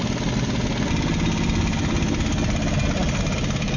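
Shop air compressor running steadily with a fast, even rattling pulse.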